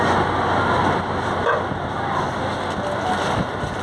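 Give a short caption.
Supermarket ambience: a steady background hum and hiss, broken by a few short knocks.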